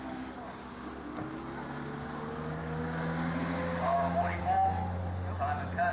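A racing car's engine running, its pitch climbing slowly and its sound growing louder over the first few seconds, over a steady low drone. A commentator's voice comes in during the second half.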